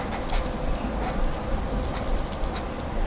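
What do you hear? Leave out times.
Marker tip dabbing and stroking on sketchbook paper: faint scratchy strokes with scattered light taps.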